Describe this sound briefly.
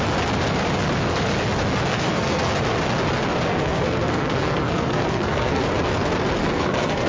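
Space shuttle Discovery's solid rocket boosters and three main engines burning during ascent.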